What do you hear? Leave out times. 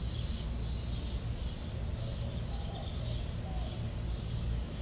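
Outdoor nature ambience: a steady low rumble under faint, rapid high chirping like insects.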